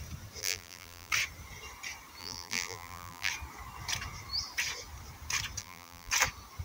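Footsteps on a wooden boardwalk at an even walking pace, about three steps every two seconds, with a bird giving a short rising chirp three times. A low rumble from wind on the microphone runs underneath.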